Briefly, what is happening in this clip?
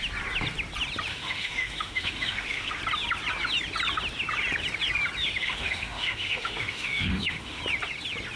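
A flock of young Swarnadhara chickens, about six weeks old, peeping and cheeping without pause: a dense chorus of short, high, falling calls from many birds at once.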